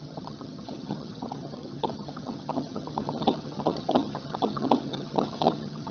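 Hooves of laden pack animals walking on hard, dry ground: an uneven clip-clop of hoofbeats that grows louder about two seconds in.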